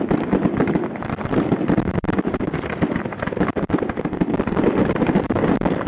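Fireworks display firing without let-up: a dense rattle of rapid bangs and crackling from ground fountains, comets and bursting stars.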